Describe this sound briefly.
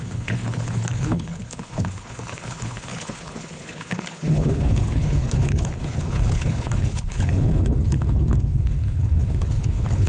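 Heavy rain on the lake during a thunderstorm, with rolling thunder.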